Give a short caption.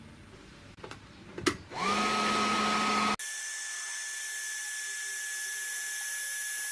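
Makita DHG181 18V cordless heat gun switched on after a couple of sharp clicks, its fan spinning up to a steady whine.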